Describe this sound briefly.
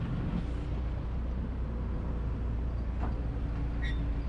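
Truck engine running with a steady low drone and road rumble as the truck drives, heard from up on its open back.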